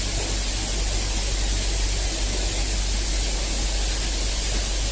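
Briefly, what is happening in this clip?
Spray guns of an automatic painting machine hissing as they atomise paint, over a steady low machine hum.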